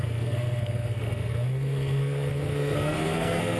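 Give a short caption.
Ski-Doo MXZ 380 snowmobile's two-stroke engine running under way, heard from the rider's helmet.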